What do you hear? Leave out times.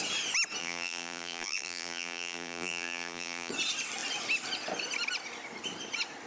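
Many short squeaks of feet on a taekwondo competition mat, with sharp slaps of kicks landing, over a noisy arena background.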